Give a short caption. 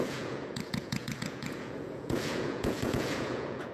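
A 309-shot consumer firework cake firing.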